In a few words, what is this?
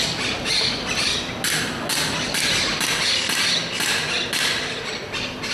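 knocking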